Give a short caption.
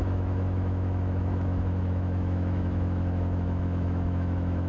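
Crossfire Korak 125cc motorcycle engine running at steady high revs, heard from the rider's seat.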